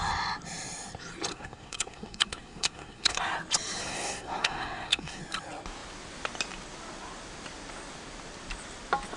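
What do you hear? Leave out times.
Food being worked by hand in a clay mortar of crushed chili sauce: irregular short wet scraping and squelching noises with small clicks.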